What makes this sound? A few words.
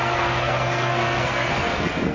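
engine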